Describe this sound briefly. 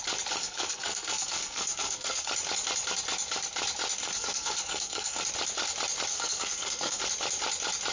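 Small vacuum (flame-licker) engine of a model car running steadily on its alcohol lamp: a rapid, even mechanical clatter.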